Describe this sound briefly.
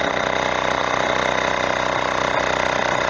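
Ferrex mini air compressor running steadily as it pumps up a flat bicycle tyre toward about 40 psi.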